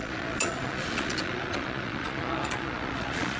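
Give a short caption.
Small metal-on-metal clicks and taps of hand tools on the bag clamp of a rotary pouch packing machine as it is adjusted by hand, over a steady background hum.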